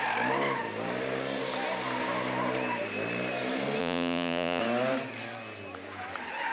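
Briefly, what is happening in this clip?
Small hatchback rally car's engine revving hard up and down through tight turns around cones, with tyres squealing and skidding on the asphalt.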